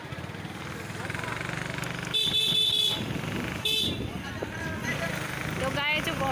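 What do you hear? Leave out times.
Riding on a motorcycle.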